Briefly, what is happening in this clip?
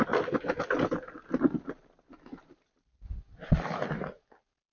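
A container scraping and rattling as wood ash is scooped out of a plastic bucket.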